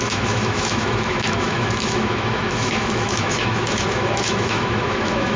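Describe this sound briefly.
Scissors repeatedly snipping through bundled acrylic yarn to trim a pompom into shape: a run of short, sharp snips at an uneven pace.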